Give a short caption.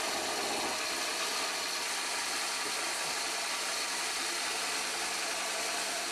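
Chinese mini lathe running and taking a turning cut on the front diameter of a workpiece: a steady motor whine with the noise of the cutting tool on the metal.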